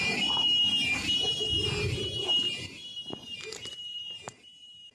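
A steady high-pitched tone holds throughout, with fainter higher overtones above it. Under it, a low rumbling noise fades out about three seconds in, and two sharp clicks come near the end.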